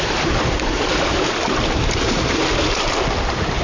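Choppy water lapping and splashing under a bridge, with wind buffeting the microphone as a steady low rumble.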